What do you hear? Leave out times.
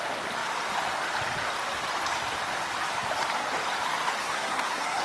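Steady running water, an even splashing hiss, with a few faint clicks over it.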